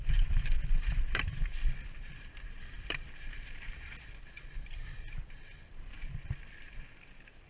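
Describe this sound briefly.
Mountain bike being ridden along a dirt singletrack, heard from a camera on the rider: wind rumbling on the microphone under a steady hiss of tyres and drivetrain.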